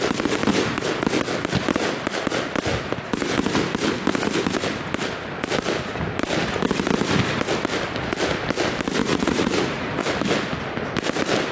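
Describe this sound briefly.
Fireworks going off in a dense, continuous barrage: a rapid jumble of bangs, pops and crackles from many shells and rockets bursting at once.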